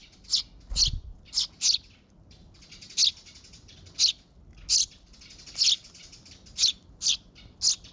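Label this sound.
sparrow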